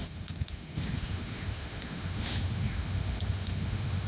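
A sharpened wooden stick pressed into a raw egg's shell, giving a few faint clicks as it works at the shell, over a quiet outdoor background with faint chirps.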